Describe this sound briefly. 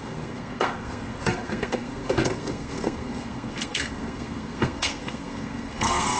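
Sharp metal clanks and knocks as a stainless steel bowl and wire whisk are handled and fitted on a KitchenAid Artisan tilt-head stand mixer.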